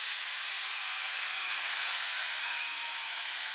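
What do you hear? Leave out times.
Compressed air from an air-compressor hose blasting into a plastic impeller wheel: a loud, hissing rush of air that starts suddenly.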